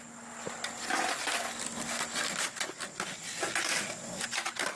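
Skateboard clacking on concrete during ollie attempts: the wooden tail popping and the wheels knocking down on the ground in a string of sharp, irregular knocks. The loudest come about a second in and again between three and five seconds.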